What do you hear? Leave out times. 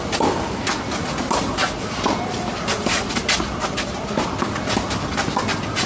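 Tennis rally: irregular sharp pops of tennis balls off racket strings and bouncing on a sand-filled artificial-grass court.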